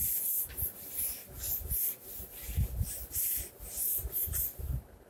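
Whiteboard eraser wiping across a whiteboard in quick back-and-forth strokes, a soft scrubbing swish about two or three times a second that stops near the end.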